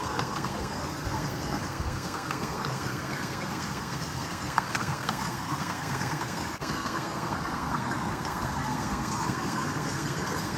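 Miniature ride-on railway train rolling steadily along the track, heard from aboard a passenger car, with a few sharp clicks from the wheels on the rails.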